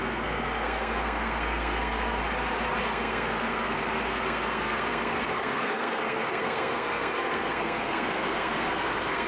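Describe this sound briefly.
Cummins 4BT four-cylinder turbo diesel with a Bosch P-pump, running steadily on a test stand.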